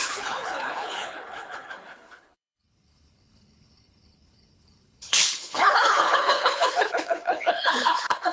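Voices fade out about two and a half seconds in, followed by a short near-quiet pause. About halfway through a sharp slap on a face is followed by laughter and excited voices.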